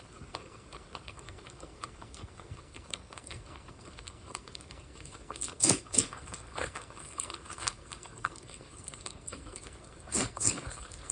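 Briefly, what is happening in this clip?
Guinea pigs crunching and chewing dry pellets, a steady patter of small crisp clicks. Three louder double clicks stand out, spread through the stretch.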